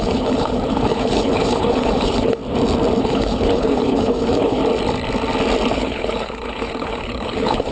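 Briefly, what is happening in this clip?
Steady riding noise from a mountain bike picked up by a bike-mounted camera: wind on the microphone, tyres rolling, and the bike and mount rattling.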